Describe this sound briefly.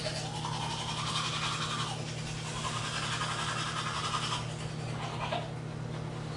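Manual toothbrush scrubbing teeth in a series of brushing strokes.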